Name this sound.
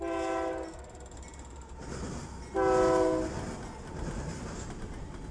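train horn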